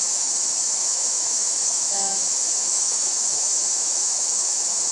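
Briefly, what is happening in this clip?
Waterfall rushing: a loud, steady hiss of falling water that sits mostly in the upper range.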